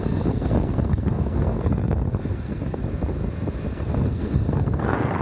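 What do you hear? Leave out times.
Wind buffeting the phone's microphone on a moving moped, with the moped's small engine running underneath.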